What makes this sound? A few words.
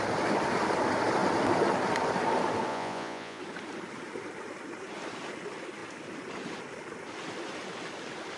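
ambient noise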